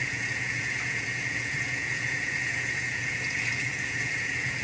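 A steady rushing noise with a low hum underneath, unchanging throughout.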